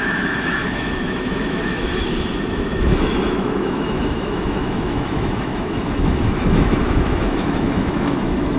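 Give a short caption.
Freight train headed by two Class 90 electric locomotives approaching on the rails.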